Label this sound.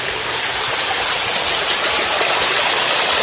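stream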